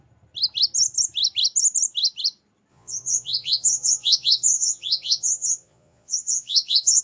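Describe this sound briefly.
Great tit (gelatik batu) singing.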